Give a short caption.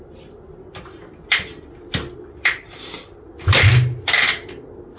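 Suzuki DR125 being kick-started.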